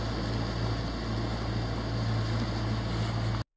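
Steady low hum of a boat's motor running, with an even rushing noise over it; it stops abruptly near the end.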